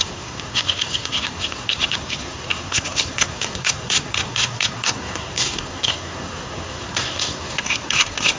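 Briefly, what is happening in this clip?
Small knife scraping bark off a green stick in short, quick strokes, faint.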